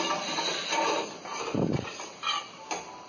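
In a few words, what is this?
spoon and pot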